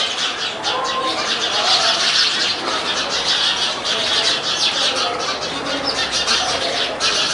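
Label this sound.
bird flock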